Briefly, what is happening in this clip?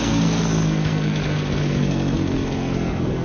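Old walk-behind rotary tiller's small engine running under load as its tines churn through the soil.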